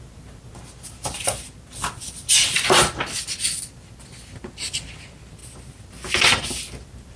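Hand-handling noises from working on a computer build: scattered rustles and small clicks, with one sharp knock about six seconds in.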